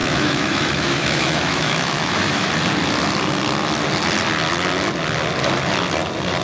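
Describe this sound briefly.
Many motocross bike engines running together as the pack races along the track, blending into one loud, steady drone.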